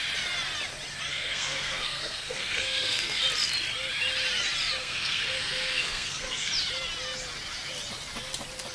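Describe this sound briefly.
Painted stork chicks begging at the nest as a parent feeds them water: many rapid, overlapping, high arching cries.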